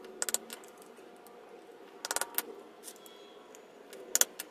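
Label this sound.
punch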